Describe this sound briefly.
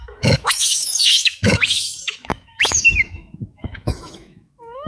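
Macaques calling.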